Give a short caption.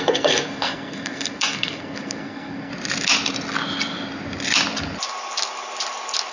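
Kitchen prep sounds: scattered knocks and clinks of a glass mixing bowl and dishes on a stone countertop.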